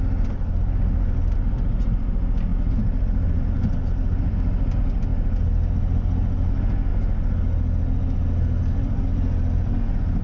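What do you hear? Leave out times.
Bobcat E42 mini excavator's diesel engine running loud and steady with a deep drone while the machine digs out crushed gravel with its bucket.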